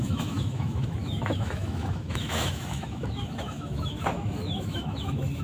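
Birds calling outdoors: short, high, falling chirps in quick runs of two or three. A few sharp clicks and a brief burst of noise come near the middle.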